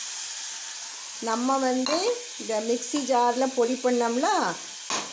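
Chicken pieces tipped into a hot pressure-cooker pot of masala, sizzling steadily, with two short knocks about one and a half and four and a half seconds in. A voice talks over the sizzle from about a second in.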